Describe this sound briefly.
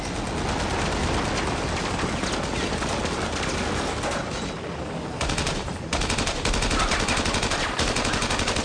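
Action-film sound mix of sustained rapid automatic gunfire.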